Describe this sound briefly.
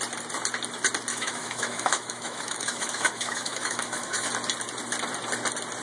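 Small hailstones and rain pelting a wooden deck: a dense, irregular clatter of sharp ticks over a steady hiss of rain.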